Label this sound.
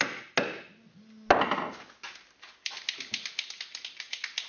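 hammer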